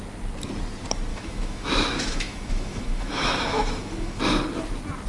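A woman sniffing close to a microphone: three short sniffs, roughly a second or so apart, beginning about one and a half seconds in, over quiet room tone.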